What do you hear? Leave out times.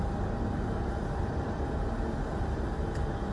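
Steady low rumble of distant aircraft engines across an airfield.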